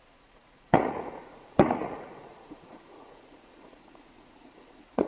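Small ground fireworks going off on pavement: two loud, sharp bangs less than a second apart about a second in, each fading over about half a second, then a smaller bang near the end.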